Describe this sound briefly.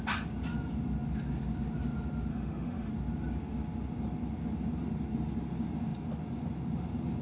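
Inside the passenger saloon of a Class 158 diesel multiple unit running at speed: a steady rumble from the train's diesel engine and its wheels on the rails.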